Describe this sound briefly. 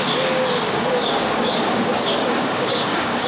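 Two-day-old smew ducklings peeping.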